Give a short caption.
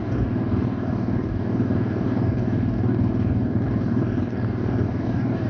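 Vehicle engine pulling away from a turn, rising in pitch, dropping sharply at an upshift, climbing again.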